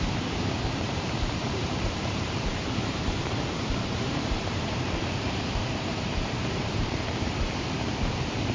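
Ramboda Falls in full spate, swollen by rain, giving a steady rush of pouring water. The sound cuts off suddenly near the end.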